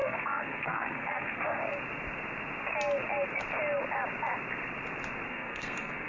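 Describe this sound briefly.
A distant amateur station's voice received on 40-metre single sideband, weak and thin over steady band hiss. The receiver's narrow audio filter cuts off everything above its passband. The voice comes in two short stretches as the station gives her call sign, with scattered keyboard clicks.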